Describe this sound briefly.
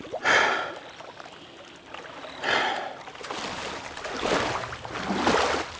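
A man breathing hard and heavily after exertion.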